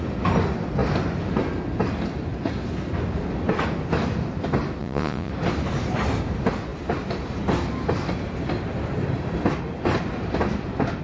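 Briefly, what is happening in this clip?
Freight train of covered hopper cars rolling past close by: a steady rumble with repeated clicks of the wheels over the rail joints.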